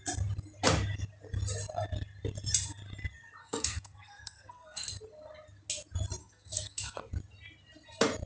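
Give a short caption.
A chef's knife cutting vegetables held in the hand, making many short, irregular clicks and taps as the blade goes through and the pieces drop into a plastic basket. A low steady hum runs underneath.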